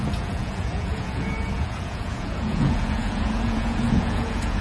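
Steady low rumble of vehicle and street noise, with a faint held tone about three seconds in.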